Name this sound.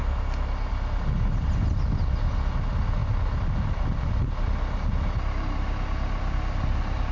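crane engine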